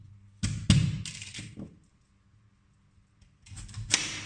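Kitchen work at the counter while sweet potato is being sliced: a cluster of knocks and thuds, like a knife and pieces on a cutting board, about half a second in, then a short rustle near the end.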